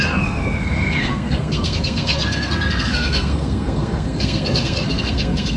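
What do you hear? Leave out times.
A cat meowing several times.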